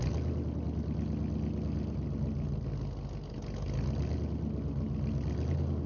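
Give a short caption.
1986 Chevy C-10 pickup's engine running at a steady idle while warming up after a cold start, heard from behind at the exhaust.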